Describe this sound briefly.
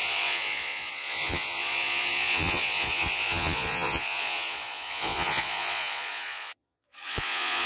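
Bosch GBH 220 rotary hammer in chisel mode, its flat chisel bit hammering into brick, plaster and mortar.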